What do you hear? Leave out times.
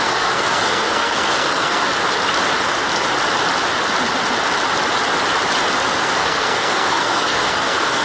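Heavy rain pouring steadily onto a paved road, an even, unbroken hiss of a downpour.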